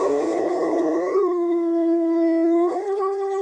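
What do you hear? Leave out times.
A dog howling.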